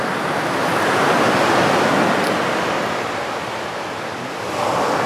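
Sea surf: waves breaking and washing up the shore in a steady rush, swelling to a peak about one and a half seconds in, easing off, then swelling again near the end.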